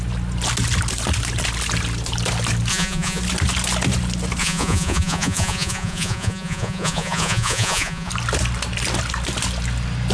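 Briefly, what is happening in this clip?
Water splashing and dripping as fish are worked out of a wet cast net and drop into the water-filled bottom of a small boat, with irregular wet slaps and knocks of flopping fish against the hull.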